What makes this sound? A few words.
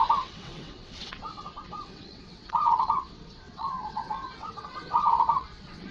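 zebra dove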